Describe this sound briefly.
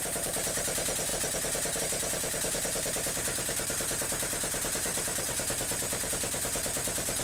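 Pneumatic wrench hammering in a rapid, even rattle as it turns a jack screw, forcing a high-speed steel keyway broach through a cast-iron pulley on the final cutting pass.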